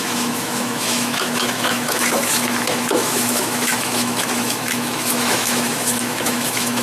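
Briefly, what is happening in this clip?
Clicks and light metallic clatter of a hand tool undoing screws on a car's air intake.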